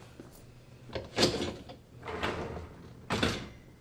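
Wire dishwasher rack sliding out along its rails on its rollers, heard as three short, faint sliding sounds about a second apart.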